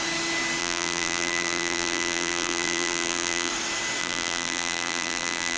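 HVLP paint sprayer spraying lacquer: a steady rush of air with a constant whine underneath.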